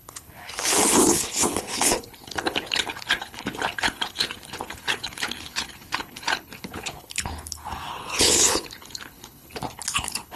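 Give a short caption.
Coolpis drink poured into a glass mug of ice.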